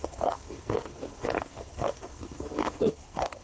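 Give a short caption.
Close-miked crunchy chewing of black shale clay.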